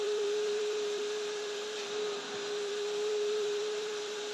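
Drum-type canister vacuum cleaner running with a steady whine over a hiss of rushing air, its upholstery nozzle drawn across fabric sofa cushions. The loudness swells a little now and then as the nozzle moves over the cushion.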